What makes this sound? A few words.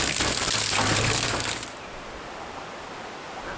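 vehicle engine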